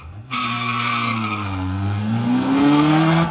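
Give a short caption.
Toyota MR2 drifting: the engine revs rise and fall while the tyres squeal through two long slides.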